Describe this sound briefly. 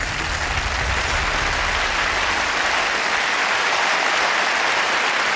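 Large hall audience applauding.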